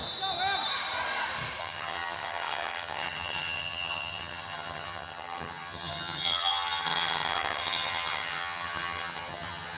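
Busy sports-hall ambience during volleyball play: sneakers squeaking on court floors, volleyballs bouncing, and voices echoing in the large hall. It gets louder about six seconds in.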